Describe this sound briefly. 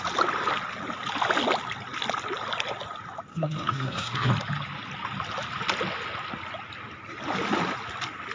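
Shallow seawater trickling and sloshing around wading feet on a sand flat.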